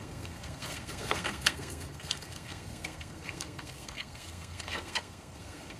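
Basset hounds' claws and paws scrabbling and knocking on a wooden table top: a string of irregular clicks and light knocks, loudest a little under one and a half seconds in.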